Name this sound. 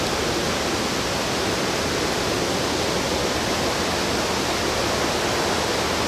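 ambient noise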